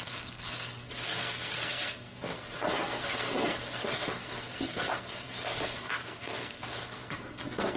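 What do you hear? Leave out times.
Clear plastic wrapping crinkling as it is handled, with a few sharp knocks and clicks from handling shoes and boxes.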